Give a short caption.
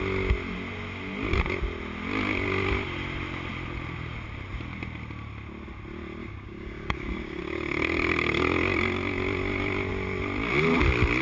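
Honda TRX450R quad's single-cylinder four-stroke engine under race throttle. Its note rises and falls over and over as the throttle is opened and shut, with two longer spells of lower, quieter running.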